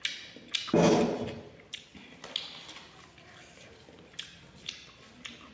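A loud thump about half a second in, then scattered soft clicks and taps as fingers pick food from a plate, with small eating sounds.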